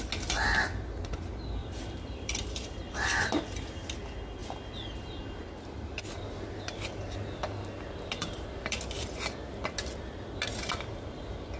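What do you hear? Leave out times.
A steel spoon clinking and knocking against stainless-steel pots and a bowl as the cubes are scooped and tipped in. Crows caw several times in the background.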